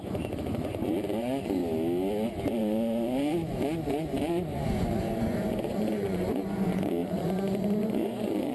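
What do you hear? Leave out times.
Motocross dirt bike engine revving hard, heard close up from the rider's helmet, its pitch climbing and dropping again and again as it is throttled through the race.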